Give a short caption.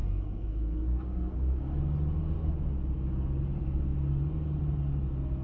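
A car driving, heard from inside the vehicle: a steady low rumble of road and engine noise.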